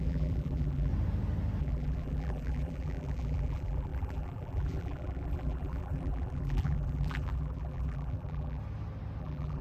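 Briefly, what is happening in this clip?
Steady low rumble of a vehicle engine, with wind on the microphone.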